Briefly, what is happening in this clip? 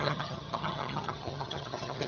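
Tracked JCB excavator's diesel engine running while its steel bucket digs into and scrapes a rocky slope, with rock and rubble clattering down in several loud bursts.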